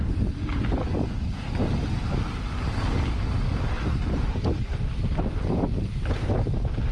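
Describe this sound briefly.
Wind rushing over the camera microphone during a fast mountain-bike descent on a dirt trail, with frequent short knocks and rattles from the bike over rough ground.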